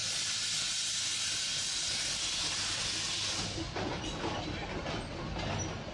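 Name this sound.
steam locomotive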